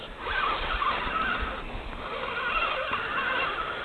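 Fishing reel being cranked steadily as a hooked burbot is brought up from deep water, with a faint wavering whine from the reel.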